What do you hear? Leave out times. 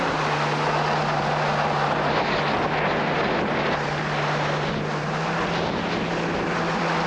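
Kawasaki SX-R 1500 stand-up jet ski's four-stroke inline-four engine running at a steady cruising pitch under a rush of wind and water noise.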